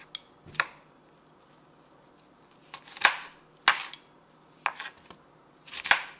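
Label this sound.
knife chopping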